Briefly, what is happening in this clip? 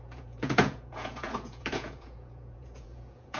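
Plastic baby bottles and pacifier packs being handled on a kitchen counter and dropped into a plastic tub.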